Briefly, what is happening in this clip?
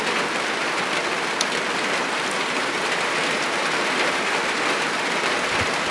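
Heavy rain falling steadily on a roof and the surrounding trees, an even hiss throughout.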